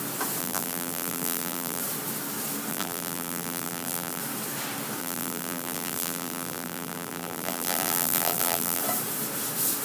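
Pieces of meat frying in hot fat in a stainless steel sauté pan over a gas flame: a steady sizzle that grows louder about seven and a half seconds in.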